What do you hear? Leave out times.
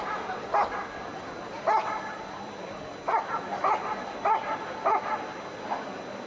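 German Shepherd dog barking at the protection helper, about nine short loud barks in two runs with a pause between them. This is the dog guarding the helper after releasing the sleeve.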